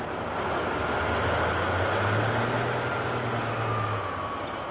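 Train rumbling past: a low engine rumble swells and then fades over a few seconds, with a faint high whine that drops slightly in pitch as it goes.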